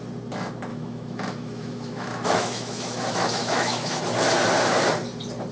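Kitchen tap running into the sink for about three seconds, starting about two and a half seconds in, after a few light knocks. A steady low hum runs underneath.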